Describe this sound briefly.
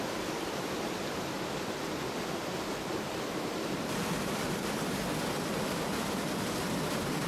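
Waterfall on a small river, white water rushing through a narrow rock chute in a steady roar.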